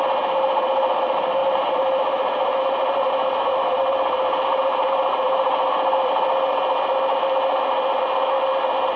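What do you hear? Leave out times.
Sony ICF-SW7600G receiver's loudspeaker playing an unidentified signal on 1260 kHz medium wave, tuned in upper-sideband mode: a steady tone over a dense buzzing hiss, with fainter high whistles.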